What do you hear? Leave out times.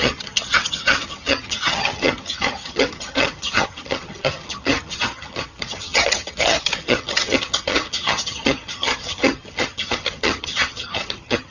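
Hard ice being bitten and chewed.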